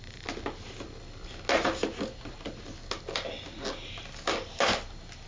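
Plastic and cardboard toy packaging being handled and pulled open: scattered crinkles and clicks, with the two loudest snaps about one and a half seconds in and again about four and a half seconds in.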